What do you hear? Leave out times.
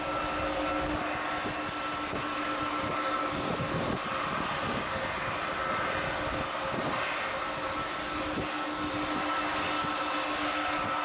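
Airbus A320's twin CFM56-5B turbofans at takeoff thrust, heard from behind as the airliner accelerates down the runway.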